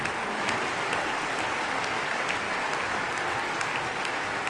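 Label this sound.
applause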